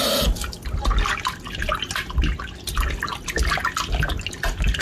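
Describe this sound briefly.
Kitchen tap running into a bowl of raw chicken pieces in a stainless steel sink, with irregular wet splashing as hands rub and turn the chicken.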